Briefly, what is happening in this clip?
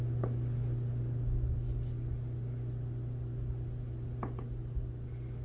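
Steady low hum with a few faint clicks.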